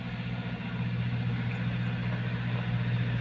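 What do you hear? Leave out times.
Diesel engines of a farm tractor and a palm-fruit-laden Mitsubishi Canter truck working hard up a muddy hill.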